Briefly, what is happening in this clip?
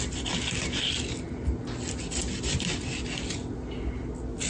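Kitchen knife scoring the skin of whole kole (goldring surgeonfish) on a bamboo cutting board: short scraping, slicing strokes in irregular clusters, over a faint low hum.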